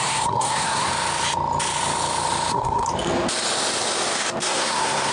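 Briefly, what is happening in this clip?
Airbrush spraying paint in a steady hiss, broken by many brief dips as the trigger is eased. Under it.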